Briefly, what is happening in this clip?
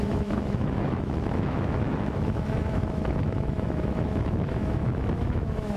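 Electric motors and propellers of a small radio-controlled aircraft, heard from its onboard camera: a steady whine whose pitch rises and falls as the throttle changes, with wind rushing over the microphone.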